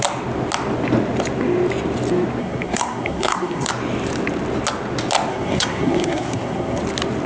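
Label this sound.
slime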